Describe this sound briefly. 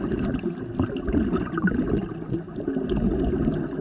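Scuba regulator breathing underwater.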